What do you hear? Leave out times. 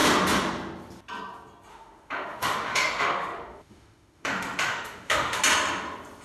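Hammer blows on metal.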